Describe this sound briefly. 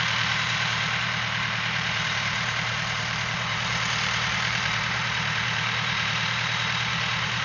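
Case MX 100 tractor's diesel engine idling steadily, with an even hiss over it.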